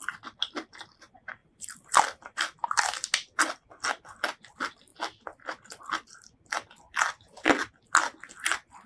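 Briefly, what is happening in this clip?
Close-miked eating sounds: biting into and chewing crunchy raw vegetables and rice.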